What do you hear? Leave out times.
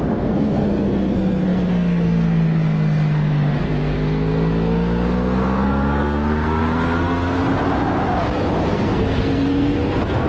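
Superbike engine at racing speed, with heavy wind rush on the onboard microphone.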